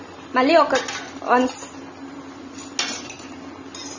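A spatula stirring raw mutton, onions and chillies in a metal pot, scraping and clinking against the pot's sides in short irregular strokes.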